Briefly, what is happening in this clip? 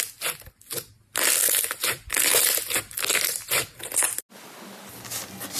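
Hands pressing, squeezing and stretching slime, with dense crackling and popping.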